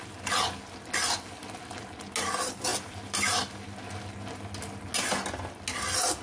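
A slotted spatula stirring and scraping boondi through hot sugar syrup in a dark non-stick kadhai, with uneven scraping strokes roughly once a second. A light sizzle rises from the syrup simmering around the boondi.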